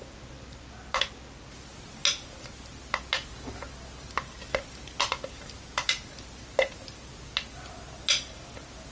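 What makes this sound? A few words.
kitchenware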